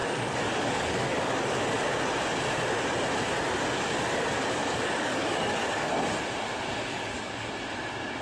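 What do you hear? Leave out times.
Freight train hauled by an FS E.652 'Tigre' electric locomotive passing at speed.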